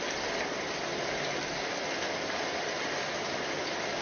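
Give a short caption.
Kinetic sand crunching and crumbling as it is cut, pressed and scooped by hand, a dense, steady crackle.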